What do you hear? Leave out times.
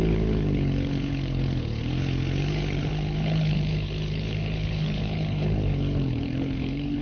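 ATV engine revving hard under load in a mud drag, its pitch dipping and climbing again several times as the throttle is worked.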